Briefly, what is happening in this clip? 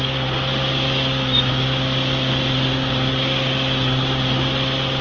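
Vintage 40 hp Johnson two-cylinder two-stroke outboard running steadily at speed, pushing a runabout over the water. The motor is freshly rebuilt and runs smoothly.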